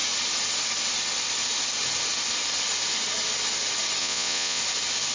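Steady hiss with a low hum from the equipment of a running helicon RF plasma source.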